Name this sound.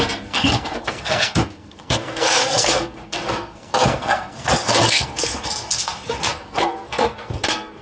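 blower housing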